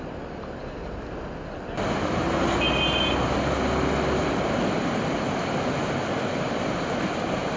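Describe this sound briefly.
Muddy floodwater rushing steadily down a concrete stream channel.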